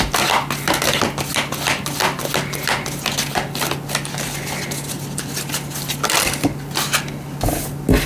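A deck of tarot cards being shuffled by hand: a quick run of card slaps about three a second, then two longer rustles near the end.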